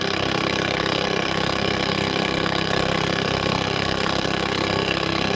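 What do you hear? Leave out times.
Aftermarket boost control solenoid cycling rapidly in continuous-pulse mode, driven by a fuel injector tester: a steady, even chatter with air hissing from its vent as it opens and closes.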